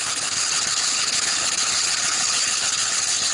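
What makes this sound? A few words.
lawnmower engine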